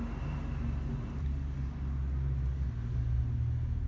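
A low, steady rumble, a little louder in the middle.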